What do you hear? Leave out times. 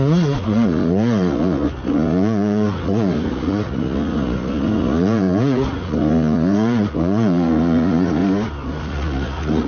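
Yamaha YZ125X's 125cc two-stroke single-cylinder engine revving up and down over and over in quick throttle bursts.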